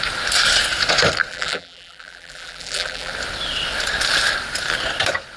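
A steady outdoor insect chorus, broken by sharp clicks and knocks from the van's rear door and its latch being handled: two about one and one and a half seconds in, after which the sound cuts out for about a second, and another close pair about five seconds in.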